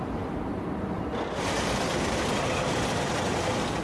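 Steady vehicle and outdoor rumble with hiss and no distinct events. It grows louder and brighter about one and a half seconds in.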